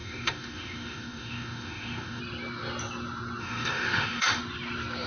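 A sharp metallic clink of tools about four and a half seconds in, with a lighter tick near the start, over a low steady hum. One short high chirp comes about a second before the clink.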